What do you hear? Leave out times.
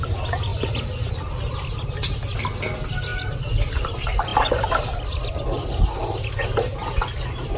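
Domestic ducklings peeping in a metal basin of water, with a few sharp knocks.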